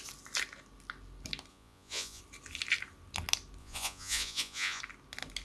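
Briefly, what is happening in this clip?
Clear slime packed with small plastic beads squeezed from a plastic piping bag into a bowl.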